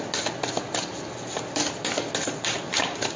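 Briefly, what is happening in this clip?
A deck of cards being shuffled by hand: an irregular patter of light clicks and slaps as the cards slide and strike each other, a few sharper than the rest, with a couple of soft low thumps.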